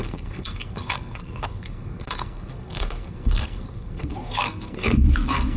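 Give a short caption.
Thin slab of ice bitten and chewed close to the microphone: a dense, continuous run of sharp crunches and cracking bits.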